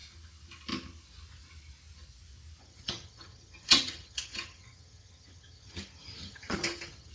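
A handful of small, sharp clicks and scrapes as the old clock battery is worked out of a Macintosh SE/30 logic board, the loudest about three and a half seconds in.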